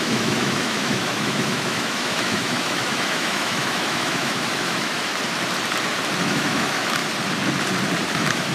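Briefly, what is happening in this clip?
Steady rain falling on a yard, an even, constant hiss with a few sharp single ticks now and then.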